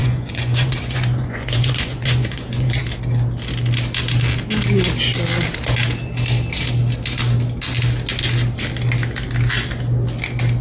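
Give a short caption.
Light clicks and clinks of a metal purse frame being handled, pressed and adjusted on a work surface, over a steady low hum.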